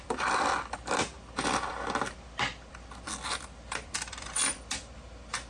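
Small metal fidget-spinner parts, bearings and button caps, clinking and scraping as they are handled and set down on a wooden table: a few sharp clicks a second or so apart, with rubbing scrapes between them.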